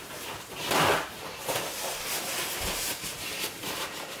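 Paper towel rustling as it wipes the edges of a silicone muffin mould, with one short, louder rustle about a second in, then quieter rubbing and small clicks.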